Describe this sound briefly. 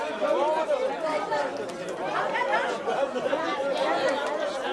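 Crowd chatter: many men's voices talking over one another at once, with no single voice standing out.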